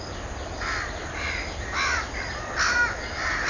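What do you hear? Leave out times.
Crows cawing.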